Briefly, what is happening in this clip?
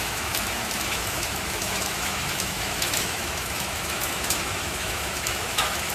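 Heavy rain mixed with small hail pouring onto a concrete driveway: a steady hiss of rain with scattered sharp ticks of hailstones striking.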